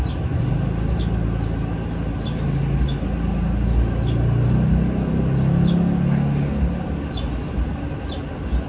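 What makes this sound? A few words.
bird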